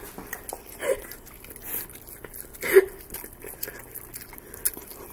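Chewing food close to the microphone for ASMR: a scatter of small clicks and mouth smacks, with a short hum about half a second in and another about two and a half seconds in.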